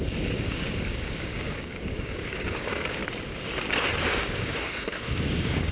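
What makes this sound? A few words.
wind noise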